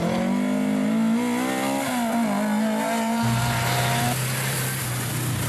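Rally car engine accelerating hard, its pitch climbing, dipping at a gear change, then climbing again. About three seconds in, the sound switches to a rally car running at a steady engine note under a broad hiss of spray as it splashes through standing water.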